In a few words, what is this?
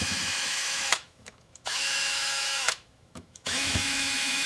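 electric screwdriver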